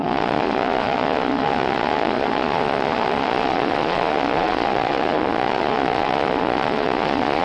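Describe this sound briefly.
Maximum Destruction monster truck's supercharged big-block V8 held at high revs as the truck spins donuts, a loud steady engine howl.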